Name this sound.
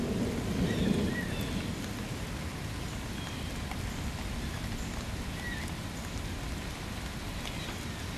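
thunder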